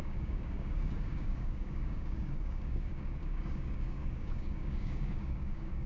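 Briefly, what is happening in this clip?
Steady low rumble of road and engine noise inside a moving car.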